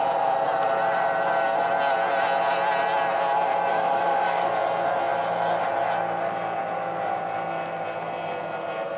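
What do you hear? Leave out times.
Racing outboard motors on tunnel-hull race boats running at full throttle as the boats pass.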